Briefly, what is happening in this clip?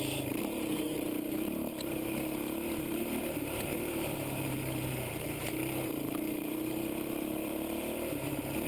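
2005 Honda CRF450X's single-cylinder four-stroke engine running under load on a dirt trail, its pitch rising and falling as the throttle is opened and rolled off.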